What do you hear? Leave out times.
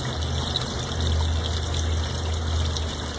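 Water pouring and trickling steadily into a fish pond.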